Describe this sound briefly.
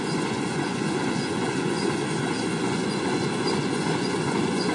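Machinery motors running in a steady drone, with a faint whine over it that grows slightly louder through the stretch.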